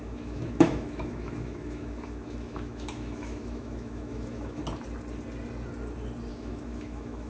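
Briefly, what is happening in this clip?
Metal ladle scooping thick prawn curry from a saucepan into a ceramic bowl: soft pouring and dripping of the curry, with small clinks of the ladle.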